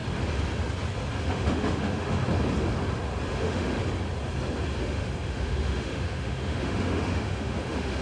Close freight train on bridge, walkers pass by, Vltavanů, Praha, Czechia - Close freight train on bridge, 4 walkers pass by